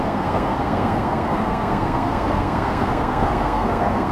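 Steady outdoor background noise: an even rumble and hiss with no distinct events.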